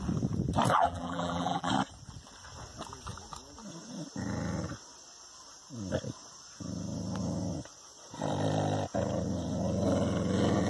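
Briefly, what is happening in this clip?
Dog growling in long low stretches, broken by short pauses, at its own reflection in a mirror as if at a rival dog.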